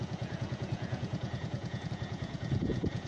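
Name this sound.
engine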